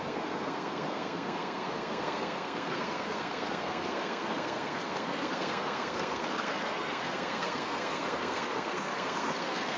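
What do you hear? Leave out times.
Fast river current running over riffles and rocks, a steady rushing hiss of water.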